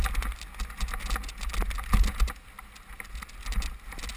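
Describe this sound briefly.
Specialized Demo 8 I downhill mountain bike rattling and clattering down a muddy trail, heard from a low-mounted camera, with wind buffeting the microphone and sharp knocks from impacts over roots and bumps.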